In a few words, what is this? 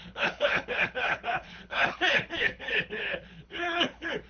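laughter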